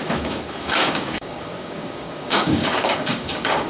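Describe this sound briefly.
A cat batting a small part across a wooden floor: a string of knocks and clicks as the part skitters and strikes.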